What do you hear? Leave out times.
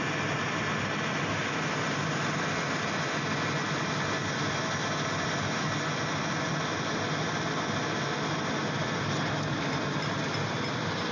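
Boom truck's diesel engine running steadily, driving the crane's hydraulics as it lifts and lowers concrete culvert pipes; a constant low hum under a dense even noise.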